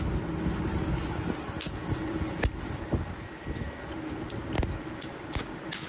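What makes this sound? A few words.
arc welding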